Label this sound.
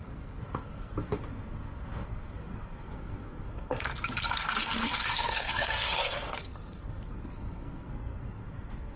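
pouring liquid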